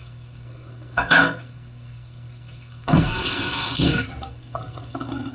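A single sharp clack a little under one and a half seconds in, then a bathroom sink tap running for about a second, with water splashing into the basin.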